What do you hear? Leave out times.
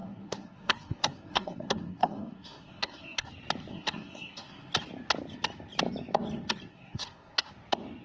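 Stone pestle pounding fresh mint leaves in a stone mortar.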